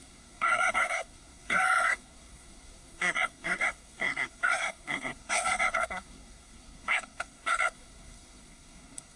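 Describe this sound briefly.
Mouth-blown goose call (wind-type goose call) sounding series of goose honks in bursts separated by pauses.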